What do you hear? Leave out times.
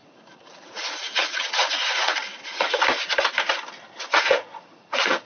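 Dry book-page paper rustling and crinkling as hands press glued paper cones together into a flower.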